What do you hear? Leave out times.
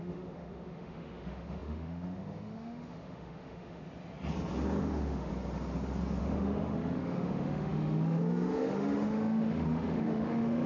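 Engine of a 1989 Pontiac Firebird Trans Am heard from inside the cabin, rolling at low speed with a few short rises in pitch as it pulls along.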